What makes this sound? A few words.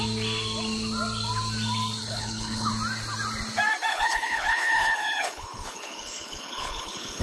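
rooster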